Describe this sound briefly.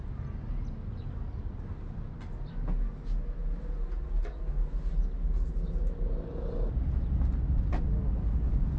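Outdoor background noise.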